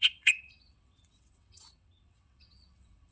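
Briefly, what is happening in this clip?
Yellow-vented bulbul singing.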